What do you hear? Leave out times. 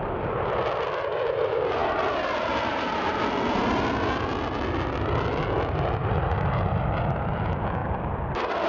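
Twin Pratt & Whitney F119 jet engines of F-22 Raptors taking off in afterburner and passing overhead.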